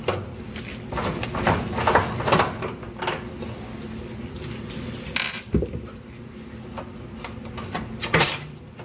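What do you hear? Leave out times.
Irregular clicks, taps and rattles of hard plastic and sheet metal being handled, as hands work at an electric range's control board and its wiring connectors before swapping the board.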